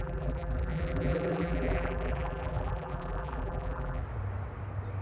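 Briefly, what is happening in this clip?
Diesel locomotive 636, an NS 600-class shunter, hauling a work train toward the listener.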